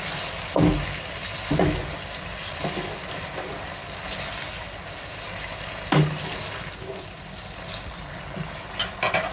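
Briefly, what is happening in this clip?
Chicken pieces and freshly added yogurt sizzling in hot oil in a pan, the first stage of frying the chicken with the yogurt.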